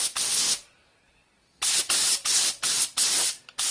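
Gravity-feed spray gun spraying a quick single coat of paint in short hissing blasts: two at the start, a pause of about a second, then a quick run of blasts about three a second.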